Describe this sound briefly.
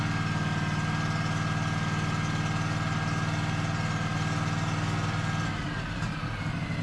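Honda 16.5 hp twin-cylinder engine on a Craftsman DLT3000 lawn tractor running steadily on its own, just after starting.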